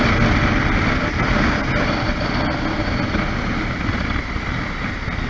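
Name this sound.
motorcycle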